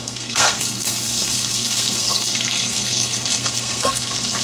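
Bacon pieces frying in their grease in a pan with a steady sizzle, which starts up right after a sharp clink about half a second in. A couple of lighter taps come later, about a second in and near the end.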